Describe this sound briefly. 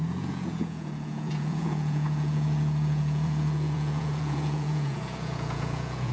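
Lifted Jeep Cherokee XJ's engine running at low revs while rock crawling, its pitch rising and falling again and again as the throttle is fed on and off, with a few sharp clicks.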